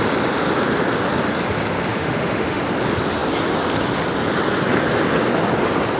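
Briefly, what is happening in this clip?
Ocean surf washing steadily over and around a rock ledge.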